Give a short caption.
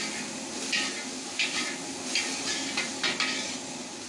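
Kwetiau (flat rice noodles) stir-fried in a steel wok: a metal ladle and spatula repeatedly clack and scrape against the wok over a steady hum and frying sizzle.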